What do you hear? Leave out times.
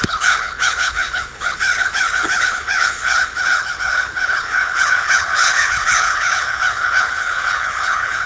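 A large flock of crows cawing, many birds calling over one another.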